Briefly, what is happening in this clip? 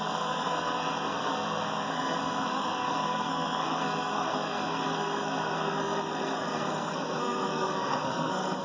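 Eaton 54 series hydrostatic pump and two-speed motor running on a test stand, loaded up toward drive pressure.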